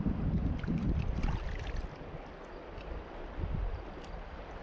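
River water rushing steadily, with a low rumble on the microphone and a few light ticks for about the first two seconds.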